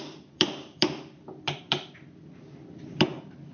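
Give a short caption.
Heavy cleaver chopping raw wild boar meat and bone on a thick wooden chopping block.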